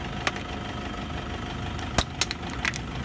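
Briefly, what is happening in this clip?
Car engine idling steadily while a tyre rolls over and crushes a plastic action figure: a string of sharp cracks and snaps of breaking plastic.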